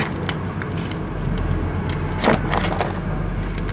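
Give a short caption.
Hands scooping and crumbling loose potting soil from a basin into a plastic pot: gritty scraping and rustling in uneven bursts.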